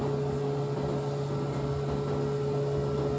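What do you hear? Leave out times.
Diesel-electric locomotive running light.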